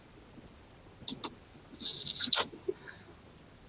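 A few faint clicks: two light ones, then a brief soft hiss ending in a sharper click.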